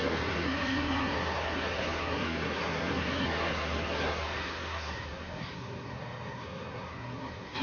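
New Holland L775 skid steer's engine running steadily. It falls quieter a little after halfway as the machine moves off, then comes back in suddenly louder near the end.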